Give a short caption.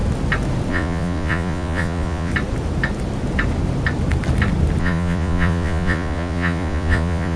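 Chinese dwarf hamster chewing a crisp green leaf.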